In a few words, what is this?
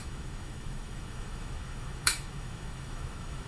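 spoon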